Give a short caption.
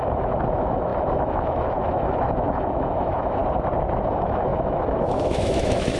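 Wind buffeting the microphone: a steady, loud, rough rumble.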